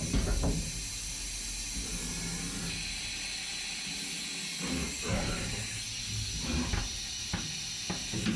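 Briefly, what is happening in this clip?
Biemmepi 5-axis CNC milling machine for eyeglass frames at work.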